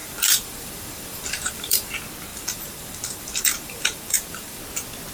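Plastic joints and parts of a Transformers Masterpiece MPM-11D Ratchet action figure clicking as they are turned and folded by hand during transformation: faint, scattered clicks, the loudest about half a second in.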